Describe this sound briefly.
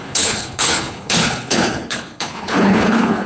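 Hammer blows on a brick wall being knocked out.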